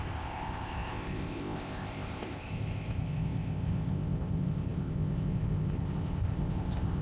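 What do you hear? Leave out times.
Car driving, steady engine and road noise heard from inside the cabin.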